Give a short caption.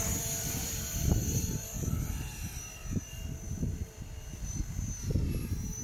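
RC stunt helicopter flying aerobatics.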